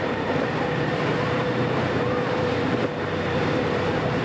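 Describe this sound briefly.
Steady drone of a motorboat's engine underway, with wind and rushing water.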